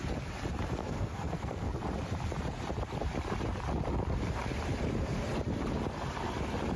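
Wind buffeting the microphone, a loud low rumble that rises and falls unevenly and covers the other sounds.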